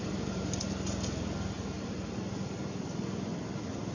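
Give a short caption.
Steady low hum and rumble from a machine or engine, slowly fading.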